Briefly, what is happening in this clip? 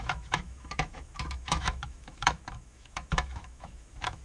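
Sheet-metal rear cover of an LCD monitor being set onto its metal chassis and pressed into place: a string of irregular light clicks and knocks, metal against metal.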